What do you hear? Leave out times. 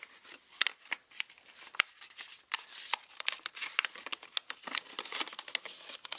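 Origami paper crinkling and crackling as it is folded and creased by hand, a dense run of sharp, crisp crackles that comes and goes in short flurries.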